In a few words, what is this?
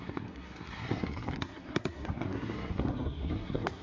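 fireworks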